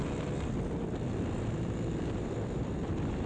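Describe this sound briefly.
Motorcycle with a Honda Megapro single-cylinder four-stroke engine, fitted in a Yamaha Mio scooter frame, running while being ridden.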